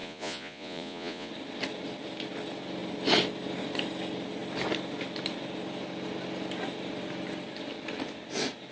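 Two people eating by hand: quiet chewing and a few short mouth smacks or clicks, the loudest about three and a half seconds in and another near the end, over a faint steady hum.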